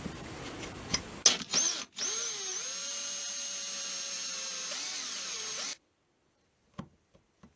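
A few light clicks and scrapes of a scribe against a steel ruler, then an electric drill whines steadily for about four seconds as it bores into a plastic guitar tremolo back plate, its pitch dipping slightly under load before it cuts off suddenly.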